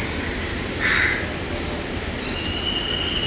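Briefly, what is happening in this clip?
Insects trilling steadily on one high pitch.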